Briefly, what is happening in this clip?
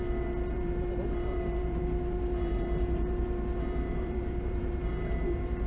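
Car ferry MS Chi-Cheemaun under way, its engines and machinery giving a steady hum over a deep rumble.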